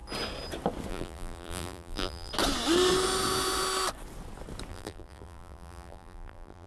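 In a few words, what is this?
cordless drill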